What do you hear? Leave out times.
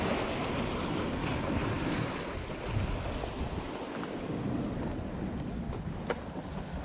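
Sea surf washing and breaking against the rocks below, swelling and easing, with wind buffeting the microphone.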